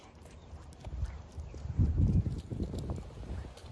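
Footsteps on a paved street while walking, heard as low, irregular thumps that are loudest about halfway through.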